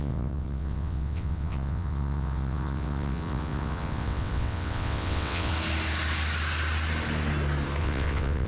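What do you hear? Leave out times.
A dirt bike passes close by.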